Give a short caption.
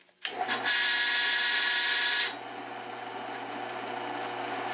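A Klutch 13-inch 3/4 hp floor-mount drill press motor is switched on for its first run after assembly. It starts suddenly and is loudest.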